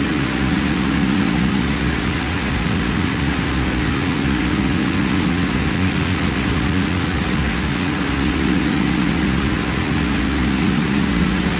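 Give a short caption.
Steady mechanical hum of aquarium equipment running, a low buzz with a constant hiss over it.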